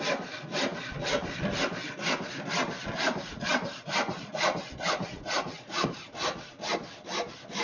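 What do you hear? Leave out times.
Irwin 20-inch hand saw cutting fast across a 1.5-inch-thick wooden board.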